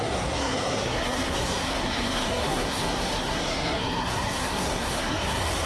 EC-1 od strony ul. Kilinskiego, Lodz
EC1 Lodz, autor: Aleksandra Chciuk